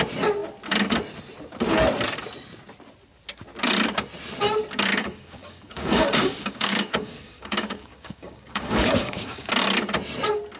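A cat rolling and wriggling on its back on a stone-tiled floor, its fur and body rubbing on the tiles in a string of short rasping, scraping noises, about one a second. Near the end they break off suddenly.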